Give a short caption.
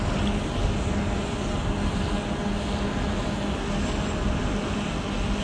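Camera drone hovering, its propellers giving a steady hum.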